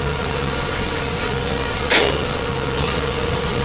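UNIC truck-mounted crane working under hydraulic power, its pump giving a steady whine over the hum of the truck's engine. A single sharp metallic clank comes about two seconds in.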